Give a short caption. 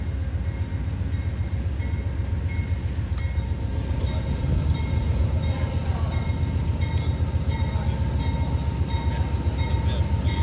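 Amtrak GE Genesis diesel locomotive approaching slowly at the head of a passenger train, its engine growing steadily louder as it nears. Its bell rings steadily throughout, over a steady whine.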